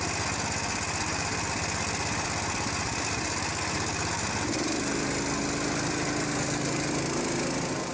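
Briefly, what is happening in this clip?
Small engine of a motorised snow tow (motor-dog) running steadily under load as it pulls a sled over snow.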